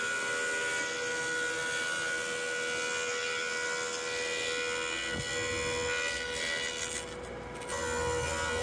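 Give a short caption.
Thickness planer running and planing a rough-sawn sugar pine board, a steady machine hum with the hiss of the cutterhead shaving the wood.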